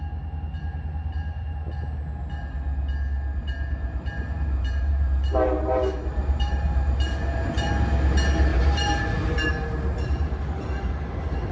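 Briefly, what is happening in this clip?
NJ Transit ALP-45DP locomotive's horn and engine as the train approaches and draws alongside.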